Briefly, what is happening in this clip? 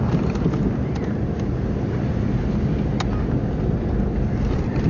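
Car driving along a rough dirt road, heard from inside the cabin.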